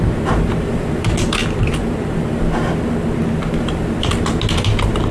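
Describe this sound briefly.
Typing on a computer keyboard.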